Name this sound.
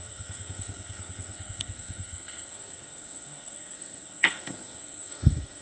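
insects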